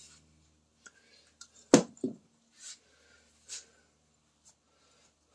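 Handling of an aerosol can of penetrating oil at a metal workbench: a brief hiss at the start, then two sharp knocks about a third of a second apart some one and a half seconds in, and a few short scrapes after.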